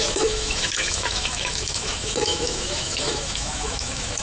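Hot oil sizzling in a wok as fried chicken pakoras are lifted out with a perforated metal skimmer, the oil dripping back. A few sharp clinks and scrapes of the skimmer against the pan, the loudest about half a second and two and a half seconds in.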